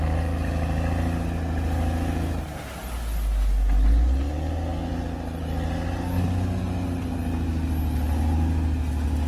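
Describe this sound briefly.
Caterpillar D6R XL crawler bulldozer's diesel engine working.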